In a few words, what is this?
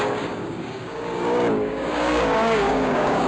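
race car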